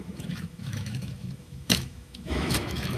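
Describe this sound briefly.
Light clicks and knocks of a die-cast toy car being handled against plastic toy track, with two stretches of soft rolling or rustling in between. The clicks come irregularly.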